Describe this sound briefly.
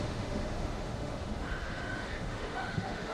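Busy street ambience of motor traffic and background voices.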